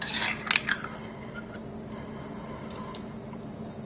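A table knife spreading creamy salad dressing over stuffed zucchini: a short wet scrape near the start and a couple of light clicks, then only faint ticks.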